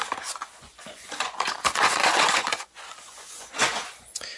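Blister-packed Hot Wheels cards and cardboard packaging rustling and crinkling as they are handled, in short irregular bursts, the longest about two seconds in.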